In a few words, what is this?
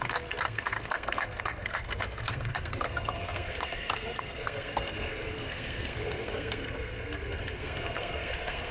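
hand claps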